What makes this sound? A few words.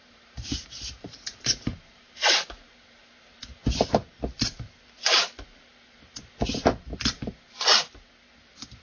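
masking tape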